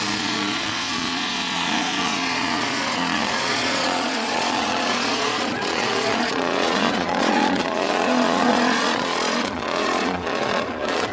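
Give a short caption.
Lifted mud ATVs revving hard through a mud bog and over obstacles, their engines rising and falling in pitch again and again as the riders blip the throttle.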